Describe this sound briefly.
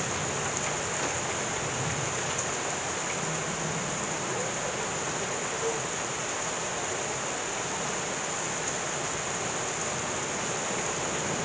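Heavy rain pouring steadily in a thunderstorm.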